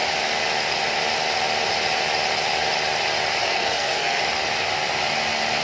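Electric drill with a 14 mm bit boring upward into the ceiling to take an 8 mm anchor fastener. It runs steadily under load at an even pitch.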